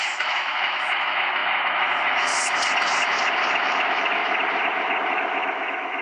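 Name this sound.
tape echo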